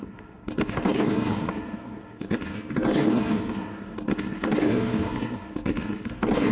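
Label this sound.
firework cake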